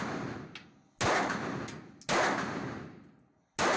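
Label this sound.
pistol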